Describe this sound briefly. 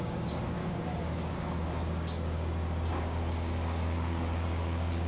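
Diesel railcar running at speed, heard from inside the cab: a steady low engine drone with wheel and rail noise and a few light clicks from the track.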